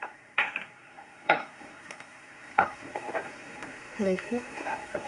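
Metal spatula stirring onions, green chillies and curry leaves frying in oil in a kadhai, with a light sizzle and a few sharp clicks where the spatula knocks against the pan.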